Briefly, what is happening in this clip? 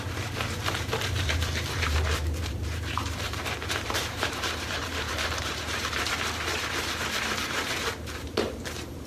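Shaving brush working lather onto the face and beard, a faint crackling swish.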